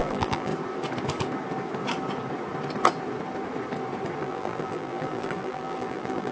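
Stew broth at a rolling boil in a pan, bubbling and popping in a steady crackle, with a sharp tap about two and a half seconds in. Near the end a spatula stirs through the boiling broth.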